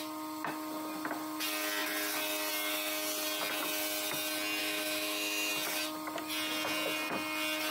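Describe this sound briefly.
A faint, steady electrical hum, one low tone with its overtones, with scattered light clicks and knocks over it.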